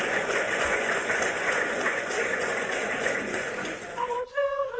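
Large audience applauding, a dense steady clapping. About four and a half seconds in it cuts off and voices start singing a held note.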